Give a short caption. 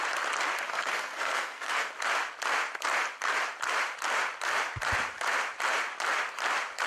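An audience applauding. It breaks out suddenly.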